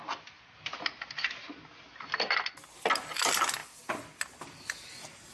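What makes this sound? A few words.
hand tools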